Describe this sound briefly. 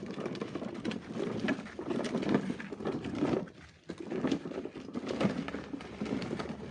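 Hard plastic wheels of a child's toy ride-on motorbike rolling and crunching over sandy, gravelly dirt, with feet scuffing the ground as it is pushed along.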